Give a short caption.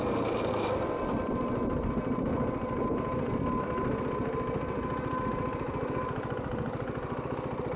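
Motorcycle engine running while riding through traffic, heard from the rider's seat.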